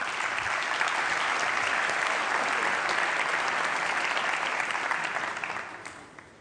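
Large audience applauding, a dense round of clapping that dies away about five and a half seconds in.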